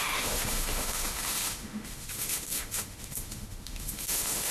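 Plastic shrink-wrap crinkling and rustling as it is pulled off a vinyl LP sleeve, with a sharp click at the start and a louder stretch of rustling near the end.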